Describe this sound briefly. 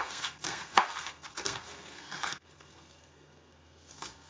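Chef's knife slicing through a red onion and striking a plastic cutting board.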